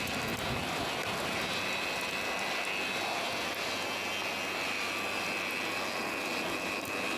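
ATV (quad bike) engine running steadily at a distance as it tows a person across the snow on a rope.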